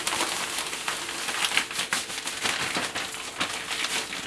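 Plastic bag of dry malt extract crinkling and rustling with many irregular small crackles as the powder is shaken out of it into a pot of hot water.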